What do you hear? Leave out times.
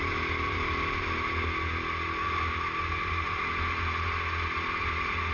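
Rental go-kart engine running hard under throttle.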